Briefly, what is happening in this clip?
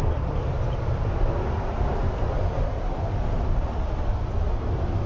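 Gusty wind buffeting the microphone: a heavy, choppy low rumble. Under it runs a steady, even noise from jet airliners at the airport.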